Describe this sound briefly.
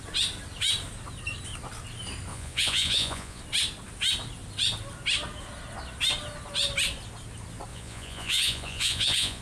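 Stilts calling: short, sharp calls repeated irregularly, often in quick runs of two to four, with brief lulls between runs.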